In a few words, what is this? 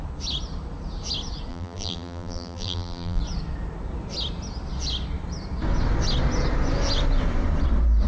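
bird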